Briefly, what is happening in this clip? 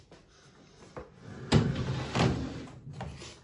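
Russell Hobbs flatbed microwave being slid across a laminate worktop and butted up against the wall: its feet scrape.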